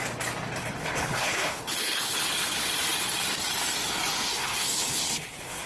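Loud rustling and scraping on a phone's microphone as it is carried against clothing, turning into a steady loud hiss about two seconds in that cuts off abruptly near the end.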